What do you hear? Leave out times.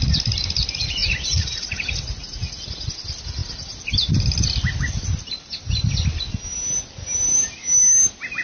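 Small songbirds chirping and singing, with short high calls and quick trills. Gusts of wind rumble on the microphone at intervals.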